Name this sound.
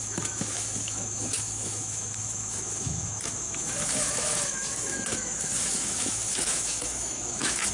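chopping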